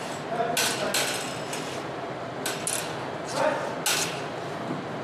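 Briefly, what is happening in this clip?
Steel rapier blades clashing: scattered clusters of sharp metallic clicks and clinks, some briefly ringing, over steady room noise in a large hall.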